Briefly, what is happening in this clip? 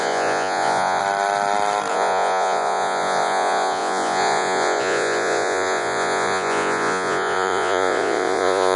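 A 1957 David Bradley two-stroke chainsaw running at high revs as it rips a large log lengthwise. Its pitch dips sharply and picks back up several times as the engine bogs under load in the cut.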